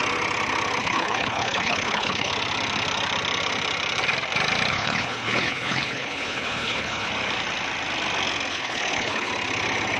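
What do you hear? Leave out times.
Massey Ferguson 240's three-cylinder diesel engine idling steadily.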